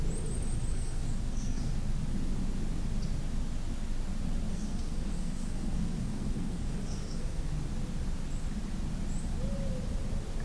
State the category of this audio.
Soundscapes > Nature